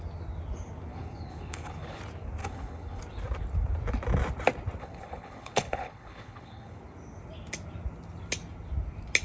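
Scissors snipping succulent stems: a few sharp snips in the second half, after some handling rustle. Birds chirp faintly in the background.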